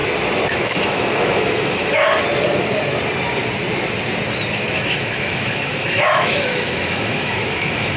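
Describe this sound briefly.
Egg yolks being separated by hand with a spoon over a stainless steel bowl: mostly quiet handling.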